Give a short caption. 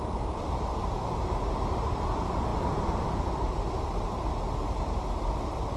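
Steady, loud rumbling wind noise on the camera's microphone, with no distinct events.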